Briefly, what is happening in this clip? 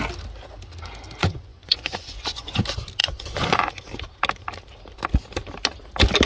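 Irregular clicks, knocks and rattles of hands working at the plastic dashboard trim and switch connectors under a steering column, unclipping parts.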